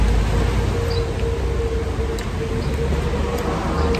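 Outdoor background: a steady low rumble with a steady mid-pitched hum, and a few faint, short, high chirps.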